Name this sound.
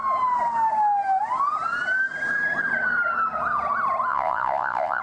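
siren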